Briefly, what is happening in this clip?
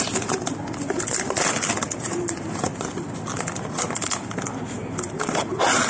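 Cellophane shrink-wrap on a perfume box being slit with a small pocketknife and peeled off by hand, crinkling with many irregular sharp crackles.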